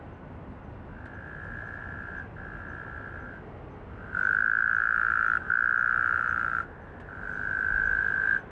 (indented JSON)
{
  "title": "Da'an District, Taipei - Frogs calling",
  "date": "2012-02-06 11:44:00",
  "description": "Frogs calling, Sony ECM-MS907, Sony Hi-MD MZ-RH1",
  "latitude": "25.02",
  "longitude": "121.55",
  "altitude": "24",
  "timezone": "Asia/Taipei"
}